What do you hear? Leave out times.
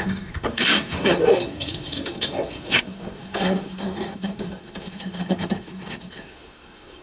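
Irregular light clicks, taps and scrapes of a metal hacksaw blade and frame being handled as the blade is fitted into the frame, with a few sharper clicks scattered through.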